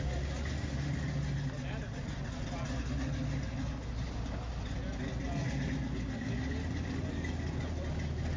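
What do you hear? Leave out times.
Classic muscle-car engines running with a deep, steady exhaust note as the cars roll slowly past one after another.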